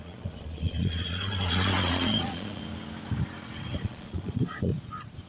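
A motor vehicle passing by on the road, swelling to its loudest about one and a half seconds in and fading away within a second, over short low knocks of wind and rolling skate wheels on asphalt.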